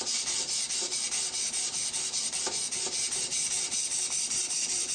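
A 320-grit sharpening stone on a guided-rod sharpening system rubbing back and forth along a hunting knife's edge in quick, even strokes, giving a scratchy, hissing rasp. This is the coarse first stage, forming the cutting edge bevel.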